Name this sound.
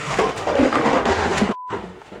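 falling boxes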